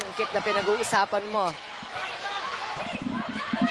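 Indoor volleyball match ambience: voices from the crowd and court, with several sharp knocks of the ball being hit or landing.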